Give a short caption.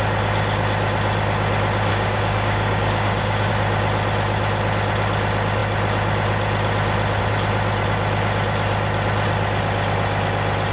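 Caterpillar 3406 inline-six turbo diesel of a 1998 Kenworth T600 semi truck running steadily at idle.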